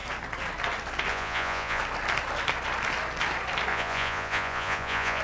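A congregation applauding: a faint, even patter of many hands clapping, kept up without a break.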